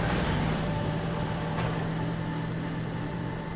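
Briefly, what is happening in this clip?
A large sliding door opening.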